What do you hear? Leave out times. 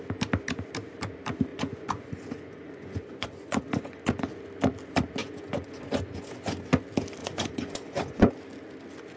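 Slime being squeezed, stretched and pressed by hand, making rapid sticky clicks and pops.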